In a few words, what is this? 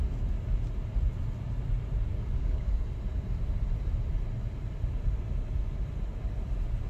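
car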